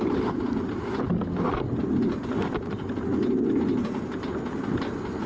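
BMW R1200GS boxer-twin engine running under way, a low uneven rumble mixed with wind and road noise, swelling briefly a little past halfway.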